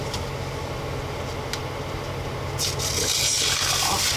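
Rustling as a T-shirt is handled and unfolded, a burst of about a second and a half near the end over a low steady hum.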